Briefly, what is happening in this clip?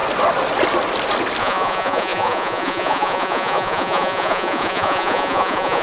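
Whitewater rapids rushing steadily, with faint voices under the noise of the water.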